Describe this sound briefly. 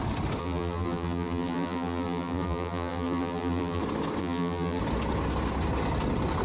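Turbocharged diesel engine of a Mack refuse truck idling steadily, heard close up at the open engine bay.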